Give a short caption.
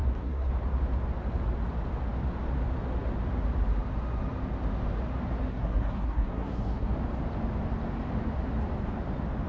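Steady city road traffic: cars and buses running past in a low rumble.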